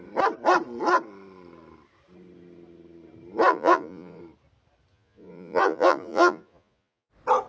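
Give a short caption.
A dog barking over and over in quick runs of short barks.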